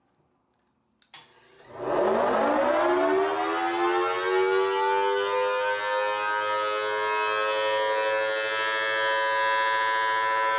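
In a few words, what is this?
siren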